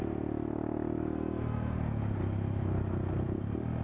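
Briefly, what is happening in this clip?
The rider's own motorcycle engine running, heard over wind rush on the helmet microphone.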